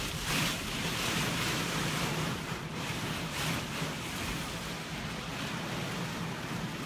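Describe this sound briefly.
Torrential wind-driven rain pouring onto pavement and cars, with strong gusts buffeting the microphone; the rush swells and eases with the gusts.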